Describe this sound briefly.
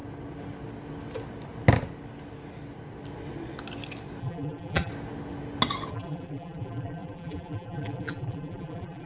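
Scattered clinks and taps of a metal spoon against a dinner plate while eating, over a steady background hum.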